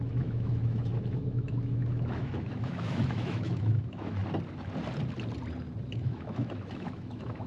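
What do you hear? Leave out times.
Small boat's engine running steadily while the boat pulls back on its anchor line.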